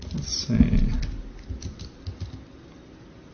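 Typing on a computer keyboard: a short run of keystrokes over the first two and a half seconds, with a brief low voice sound about a second in.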